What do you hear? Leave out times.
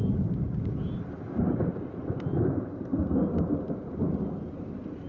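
Rolling thunder.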